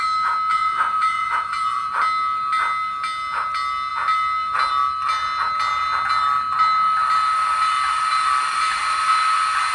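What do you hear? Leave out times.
Sound-equipped N scale Union Pacific FEF-3 steam locomotive (Kato model with an ESU LokSound decoder) playing a steady rhythm of steam exhaust chuffs through its small onboard speaker, over a steady high tone.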